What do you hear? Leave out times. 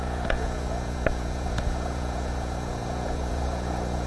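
Ocean swell surging and washing against sea-cliff rocks, heard as an even wash under a steady electrical hum.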